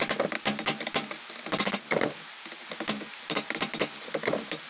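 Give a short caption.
Quick, irregular light metal clicks and taps from a steel clutch pedal part being handled and worked in a bench vise, coming in rapid clusters with short pauses.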